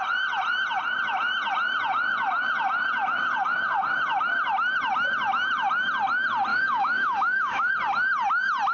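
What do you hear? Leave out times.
Fire engine siren winding up.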